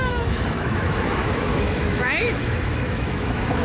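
Two short, high, meow-like vocal calls, over a steady low rumble. The first falls in pitch right at the start; the second rises and falls about two seconds in.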